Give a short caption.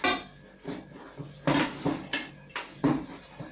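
Hands kneading a stuffing of minced beef, chicken and rice in an enamel basin: soft wet working of the mixture broken by several sharp slaps.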